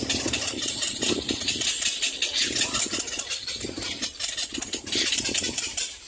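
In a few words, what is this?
cormorant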